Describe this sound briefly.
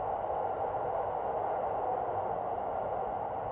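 Electric train running at speed through a long rail tunnel, heard from inside the front of the train.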